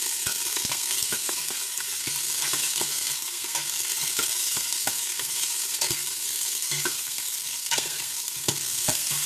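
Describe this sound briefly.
Garlic, onion and ginger sizzling in olive oil in a stainless steel pot, with a utensil scraping and tapping against the pot as it stirs.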